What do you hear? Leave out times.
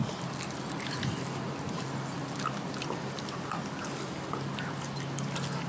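Six-month-old puppy gnawing a bone.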